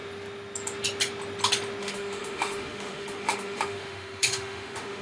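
Irregular clicking of a computer keyboard and mouse, about a dozen sharp clicks spread unevenly, over a faint steady hum.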